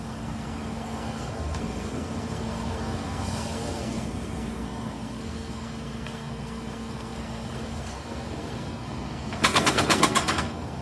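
Tow truck running with its hydraulics humming as the wheel lift is lowered by remote. The steady hum stops a little past halfway, and near the end comes a rapid clattering rattle lasting about a second.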